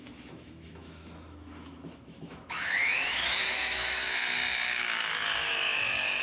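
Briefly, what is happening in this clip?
Battery-powered pipe press tool crimping a press fitting onto a pipe. After a few light handling knocks.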